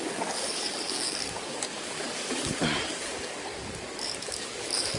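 Choppy lake water rushing and splashing against a rocky shore, a steady wash with a soft knock about two and a half seconds in.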